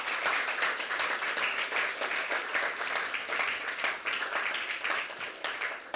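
Audience applauding, a dense clapping that starts suddenly and eases slightly near the end.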